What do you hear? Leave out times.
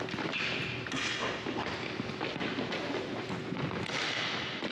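Scattered sharp knocks and thuds of game play, about ten of them at irregular spacing.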